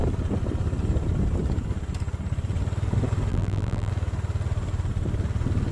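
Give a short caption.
Small motorcycle engine running steadily while riding along a bumpy dirt path.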